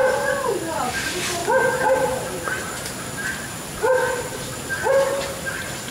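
A dog barking in short calls, about six of them, some in quick pairs.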